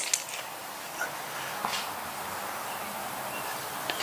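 A few soft clicks and rustles of handling, bunched in the first half second with two fainter ticks a little later, over a faint steady room hum.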